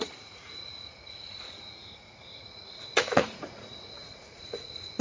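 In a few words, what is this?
sword strike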